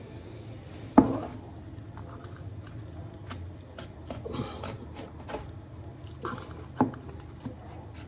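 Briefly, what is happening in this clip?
Hand work on wallpaper behind a pedestal sink: scattered light clicks, taps and rustles as the paper is pressed in around the pipes.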